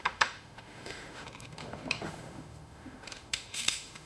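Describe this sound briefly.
Hand tools and Torx bits clinking and knocking as they are taken from a tool chest and fitted: a scatter of sharp clicks.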